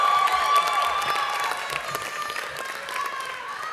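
Audience applauding in a large hall, with voices calling out and cheering over the clapping; loudest in the first second, then dying down.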